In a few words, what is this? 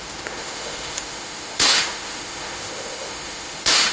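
air pistol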